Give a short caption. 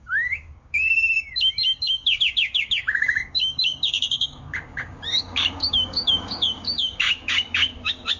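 Black-winged myna (Javan white starling) singing loudly and almost without pause: long runs of fast repeated harsh notes, broken by short whistled phrases and a few brief gaps.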